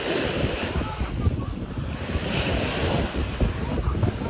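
Wind buffeting the microphone over a steady rushing noise, with a few faint short chirps.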